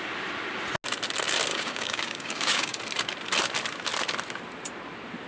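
Irregular crinkling and rustling, like something being handled, starting abruptly about a second in after a steady hiss. It thins out to a few faint ticks near the end.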